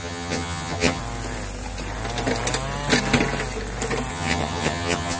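Two-stroke brushcutter running, its engine pitch rising and falling in slow swells as it is throttled while cutting grass, with scattered sharp ticks from the line striking stems. A steady low hum runs underneath.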